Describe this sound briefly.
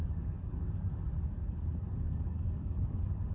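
Loud, steady low rumble of air from a ceiling fan buffeting a phone's microphone.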